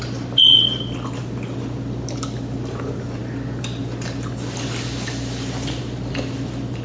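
Close-up eating sounds of people biting into and chewing chicken drumsticks: wet mouth noises and small clicks and smacks over a low steady hum. One sharp click about half a second in is the loudest sound.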